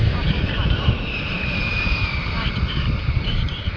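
Wind rumbling on the microphone, with a faint, thin high whine that is clearest in the middle and dips slightly in pitch.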